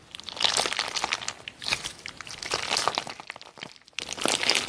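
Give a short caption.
Clear slime full of crunchy clear chunks being squeezed and stretched by hand, giving dense crackling, crinkling pops.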